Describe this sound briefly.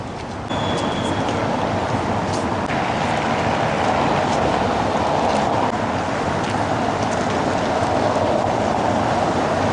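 Outdoor city ambience: a steady wash of distant voices and traffic hum, with a few short high chirps now and then. The background level jumps a couple of times as the shots change.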